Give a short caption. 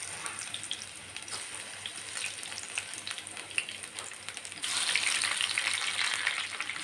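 Batter-coated eggplant slices (brinjal bajji) deep-frying in hot oil: a steady crackling sizzle.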